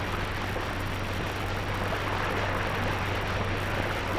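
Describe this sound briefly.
Steady hiss with a constant low hum from an old 1930s film soundtrack; no distinct sound events.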